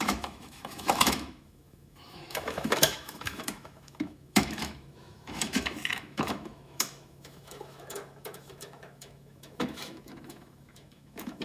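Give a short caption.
Irregular clicks, knocks and light clatter of hands working a single-serve pod coffee maker and ceramic mugs on a kitchen counter, some strokes sharper and louder than others.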